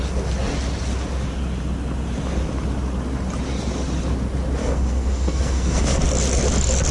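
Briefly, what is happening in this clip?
Wind rumbling on the microphone, with faint ticks from a Daiwa spinning reel being wound.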